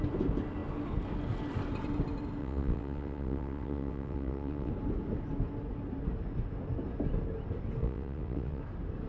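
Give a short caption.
Indian Railways passenger coaches rolling past at close range: a steady rumble, with frequent clacks from the wheels running over rail joints.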